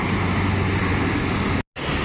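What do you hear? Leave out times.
Road traffic.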